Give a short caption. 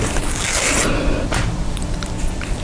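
Hands tearing a piece from a chocolate-coated cake.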